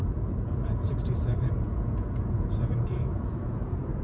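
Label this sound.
car interior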